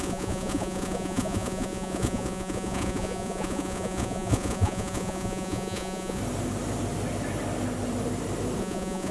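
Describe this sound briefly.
Class 91 electric locomotive at the platform giving a steady electrical hum, with a droning tone that comes and goes.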